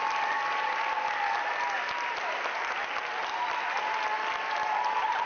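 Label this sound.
audience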